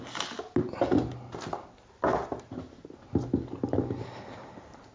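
Leather boots handled and set down on a marble tabletop: a few sharp knocks, the loudest about two seconds in, with quieter handling noise between.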